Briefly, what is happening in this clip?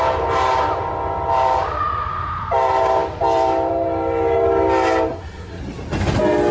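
Amtrak passenger train's diesel locomotive horn sounding a long series of blasts, long and short, for the grade crossings as the train approaches.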